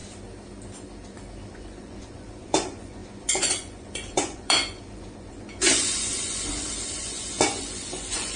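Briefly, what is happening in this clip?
Marinated mutton chops being tipped from a bowl into an aluminium pressure cooker, with sharp clinks and knocks of the bowl and utensil against the metal pot.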